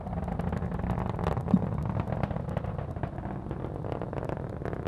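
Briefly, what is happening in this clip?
Atlas V 511 rocket in powered ascent, its RD-180 first-stage engine and single solid rocket booster heard from the ground as a steady low rumble with crackling.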